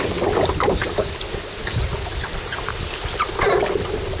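Water splashing and trickling around a mokoro dugout canoe as it is poled along, with a louder splash about a second in and another near the end.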